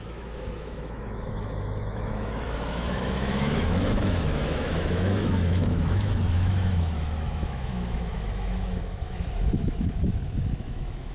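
Isuzu D-Max V-Cross pickup's diesel engine revving hard as it powers up a soft sand dune. The revs climb to a peak about four seconds in, hold for a couple of seconds, then ease off.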